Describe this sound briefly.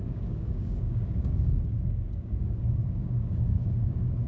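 Car driving along a road, heard from inside the cabin: a steady low rumble of road and engine noise.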